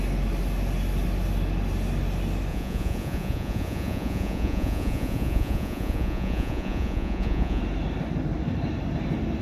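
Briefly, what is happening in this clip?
Interior running noise of a Stockholm metro C14 car under way: a steady low rumble of wheels on rail, with faint high squealing tones from the wheels.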